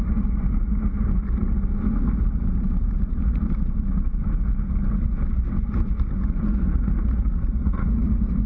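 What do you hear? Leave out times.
Steady wind rush and road rumble on a bicycle-mounted GoPro's microphone during a fast downhill descent on asphalt.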